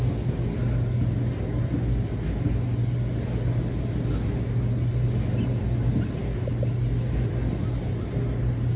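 A steady low mechanical hum with a rumble beneath it, unchanging throughout.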